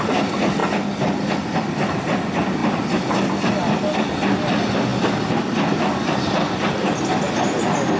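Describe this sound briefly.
Steam locomotive working a train.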